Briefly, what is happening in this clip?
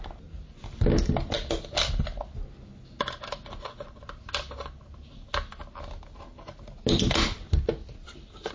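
Plastic housing of a coffee grinder being handled and fitted back together: scattered knocks, clicks and thunks.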